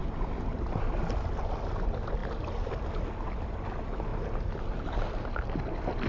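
Seawater washing against the rocks under steady wind noise on the microphone, with a few faint clicks.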